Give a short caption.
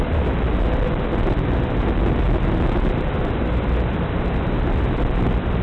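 Ducted micro quadcopter's motors and propellers buzzing steadily and loudly in flight, rising and falling a little with the throttle, mixed with hiss.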